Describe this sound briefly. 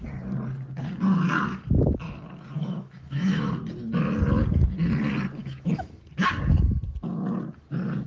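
Dalmatian puppies growling and yapping as they play, in a string of short bouts.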